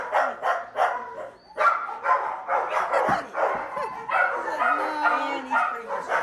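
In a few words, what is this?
dog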